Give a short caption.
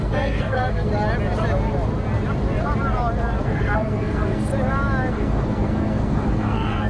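Steady low drone of a skydiving jump plane's engine and propeller heard inside the cabin in flight, with voices talking and shouting over it.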